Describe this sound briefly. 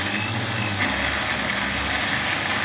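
Electric blender with a small grinding jar running continuously, grinding skin-on roasted peanuts with sugar and olive oil into a thick peanut butter paste. Its motor note wavers as it works through the paste.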